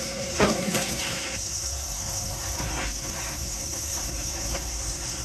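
Insects chirring steadily in a high, shrill drone, with a single knock about half a second in and a few faint clicks.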